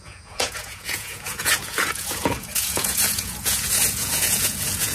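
Packaging being handled and unwrapped by hand to get a pocket knife out, with a sharp click about two-thirds of half a second in, a few smaller clicks after it, and steady rustling through the second half.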